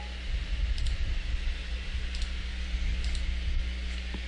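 Steady low electrical hum with a few faint, scattered clicks.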